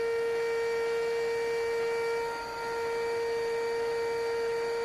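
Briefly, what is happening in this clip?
Electric ducted fan of a foam RC F-16D model jet, heard from its onboard cockpit camera in flight, whining steadily over a rush of air.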